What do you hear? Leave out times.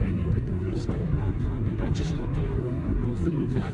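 Steady low road rumble inside a moving car's cabin, with a few light clicks scattered through it.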